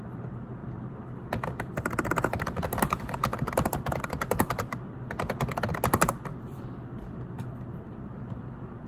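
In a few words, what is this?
keyboard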